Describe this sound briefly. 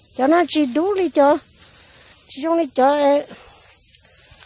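A person's voice speaking in three short bursts of phrases, over a faint steady high hiss.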